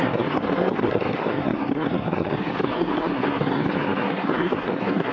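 Steady rushing wind noise buffeting the microphone, with small gusty swells and no clear engine tone.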